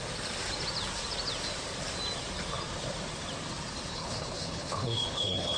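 Small wild birds chirping and trilling over faint open-field ambience. About five seconds in, a louder low, wavering voice-like sound comes in.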